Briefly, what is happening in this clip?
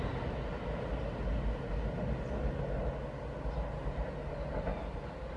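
Keihan electric commuter train pulling away.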